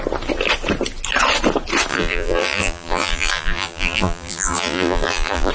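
Close-miked chewing of a grape-filled mochi rice cake: wet, irregular mouth clicks and smacks, several a second, with some crunch.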